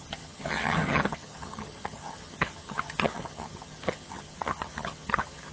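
A Tennessee Walking Horse walking on a dry dirt trail: irregular hoof clicks and scuffs, with a louder rustling scrape about half a second in.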